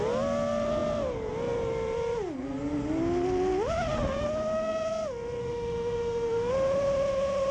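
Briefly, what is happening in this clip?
Motors and propellers of an FPV racing quadcopter, heard from its onboard camera: a loud whine whose pitch rises and falls with the throttle.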